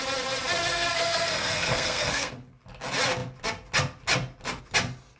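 A DeWALT cordless drill/driver runs steadily for about two and a half seconds, driving a small set screw into a glass shower door's wall mount. It then turns in a quick series of short trigger bursts, about three or four a second, as the screw is eased home; these set screws are prone to snapping.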